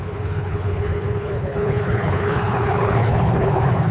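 Road traffic: a motor vehicle passing, its engine and tyre noise swelling to a peak about three seconds in and then easing, over a steady low hum.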